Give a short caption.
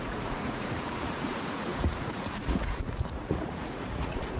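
Whitewater rushing around a kayak running a creek rapid, heard through a GoPro, with occasional splashes and knocks from paddle strokes.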